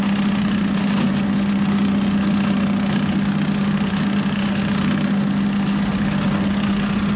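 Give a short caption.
John Deere 2038R compact tractor's three-cylinder diesel running steadily while driving a rotary cutter through dry corn stalks: a steady hum under a rushing, chopping noise.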